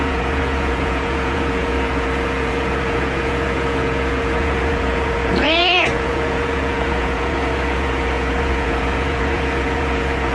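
A domestic cat gives a single meow about five and a half seconds in, rising then falling in pitch over about half a second, over a steady background hum.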